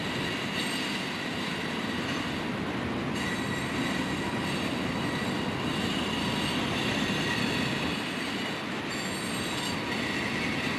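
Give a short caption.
Crude oil tank cars of a freight unit train rolling past, with wheels rumbling on the rails and a steady high-pitched squeal from the wheels on the curving track.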